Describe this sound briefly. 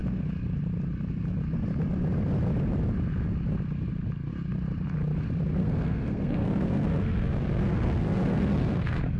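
Dirt bike engine revving up and down under hard riding, heard close from the rider's helmet camera.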